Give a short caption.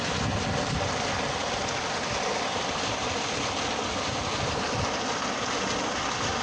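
Steady rain, with a thick stream of runoff pouring off a roof edge into a plastic barrel and splashing: an even rushing hiss.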